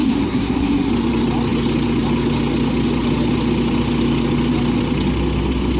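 Heavy truck diesel engine running steadily at an even idle, a constant low hum, as the crane truck holds its load.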